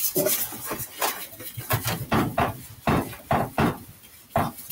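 A dry-erase whiteboard being wiped clean with an eraser: a quick, irregular run of short rubbing strokes, about two or three a second.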